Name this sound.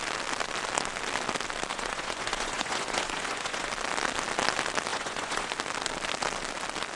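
rain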